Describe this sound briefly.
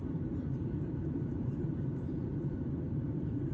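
Steady cabin noise of a Boeing 737-800 climbing out after takeoff: a loud, even rumble of its CFM56-7B turbofans and rushing air, heard at a window seat over the wing, with a faint steady whine above it.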